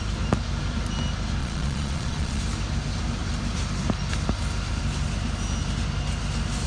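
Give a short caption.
City bus's diesel engine idling steadily at a standstill, heard from inside the bus.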